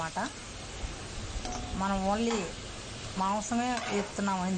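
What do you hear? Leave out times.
Food frying in hot oil in a pan.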